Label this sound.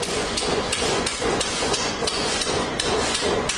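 knocking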